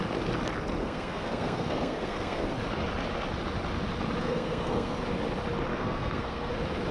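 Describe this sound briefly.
Wind buffeting the microphone and tyres rumbling on a dirt trail as an electric mountain bike descends at speed, steady throughout.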